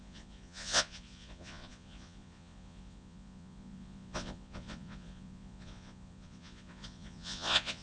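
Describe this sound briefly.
Paper pages of a CD booklet being turned by hand.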